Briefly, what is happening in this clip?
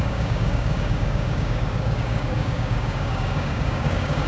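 Harley-Davidson Sport Glide's 107 cubic inch Milwaukee-Eight V-twin idling in neutral through its 2-into-1 exhaust.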